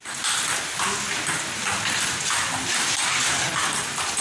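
Table-tennis doubles rally: a celluloid ball clicking off the bats and the table in a steady back-and-forth, about two strikes a second.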